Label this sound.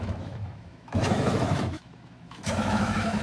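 RC car motor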